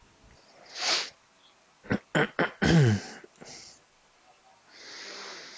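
A person sneezing: a sharp breath in, a few quick catches, then one loud burst about three seconds in that falls in pitch, with a softer breath out a couple of seconds later.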